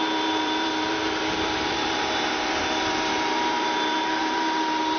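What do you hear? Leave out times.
Electric pressure washer running steadily, its motor whining over the hiss of a foam cannon spraying soap.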